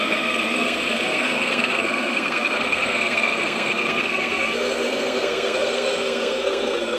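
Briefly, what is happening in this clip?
Electric motors and propellers of a radio-controlled four-engine B-17 model running as it taxis, a steady whirr with small rises and falls in pitch as the throttle moves.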